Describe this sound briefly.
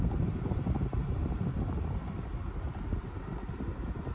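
Cadillac's in-cabin driving noise.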